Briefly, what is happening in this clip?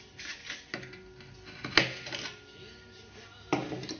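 Scattered metal clicks and clatter of steel locking-plier clamps and aluminium sheet parts being handled and set on a workbench.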